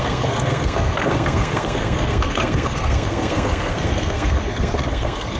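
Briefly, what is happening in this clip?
Wind rumbling on the microphone over a steady wash of small waves lapping, with scattered faint ticks and splashes.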